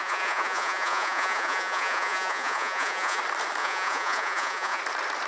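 Audience applauding: many people clapping steadily, the claps blending into a dense, even sound.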